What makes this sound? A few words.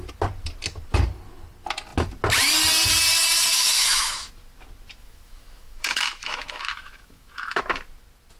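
electric screwdriver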